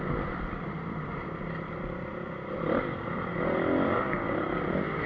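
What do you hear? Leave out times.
2014 Honda CRF 250 dirt bike's single-cylinder four-stroke engine, heard onboard, revving hard and repeatedly rising and falling in pitch as the rider accelerates, shifts and backs off around the track.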